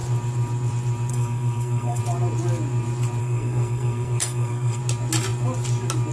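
A fork and spoon clink and scrape against a plate of noodles in a few sharp clicks, the loudest about four seconds in and another a second later, over a steady low electrical hum.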